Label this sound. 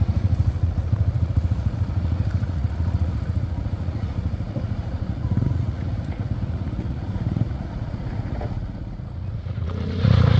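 bus engine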